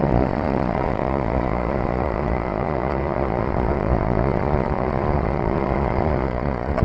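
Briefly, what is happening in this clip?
Four-stroke engine of a Sodi RT8 rental kart, heard from on board, running hard during a lap.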